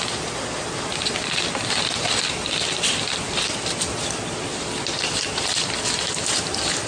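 Half a lemon squeezed by hand into a small ceramic bowl: faint, irregular crackling and ticking of the rind and dripping juice, with one sharper click about five and a half seconds in.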